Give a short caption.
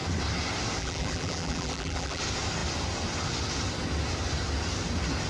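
Jet engines of an Airbus A330 as it rolls along the runway: a steady rumble and hiss that holds without rising or falling.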